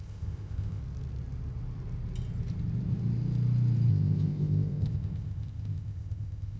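Low engine rumble of a motor vehicle, swelling to its loudest about three and a half to four and a half seconds in and then easing off, as it passes close by.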